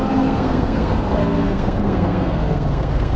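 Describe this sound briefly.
Honda four-cylinder engine accelerating hard at full throttle.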